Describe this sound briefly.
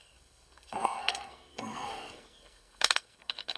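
Hands tightening a hose fitting on a truck air-brake valve: two short scuffing noises.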